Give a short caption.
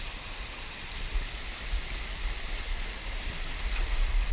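River water rushing steadily.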